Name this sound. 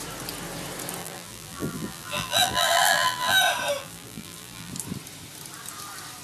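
rooster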